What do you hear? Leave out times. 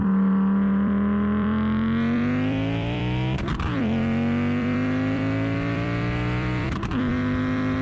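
Audi S4's built 2.2-litre AAN turbocharged five-cylinder engine through a full 3-inch exhaust with no muffler, heard at the tailpipe. It holds a steady note while cruising.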